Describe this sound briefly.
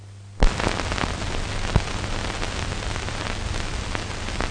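Hiss and crackle of an old newsreel film's blank soundtrack.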